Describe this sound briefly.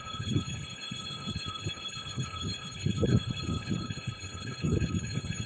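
Wind gusting against the microphone, a low rumble that swells and fades irregularly, with a faint steady high-pitched ringing held throughout.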